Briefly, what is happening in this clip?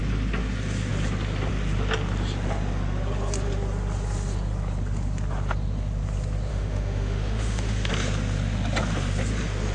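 New Holland Kobelco mini excavator's diesel engine running at a steady pitch, with scattered light clicks over it.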